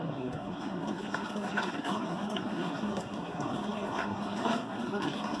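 Praxis Petit 1.2 kg mini washing machine agitating a rinse load, its motor running and the water churning in the open tub. The sound stops abruptly near the end.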